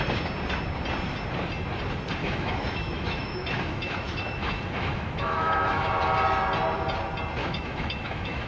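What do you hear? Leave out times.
Freight train rolling away over the rails with faint rhythmic wheel clicks.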